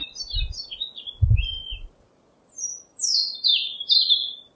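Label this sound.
cow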